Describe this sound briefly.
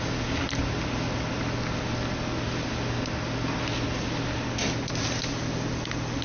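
Steady low mechanical hum with a few faint clicks of plastic parts being handled.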